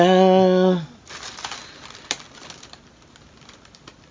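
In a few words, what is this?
packaging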